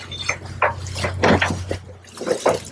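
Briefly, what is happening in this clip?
Water splashing and streaming off a hydraulic grab crane's bucket as it dips into the canal to dredge up bicycles, over a steady low engine hum from the crane boat.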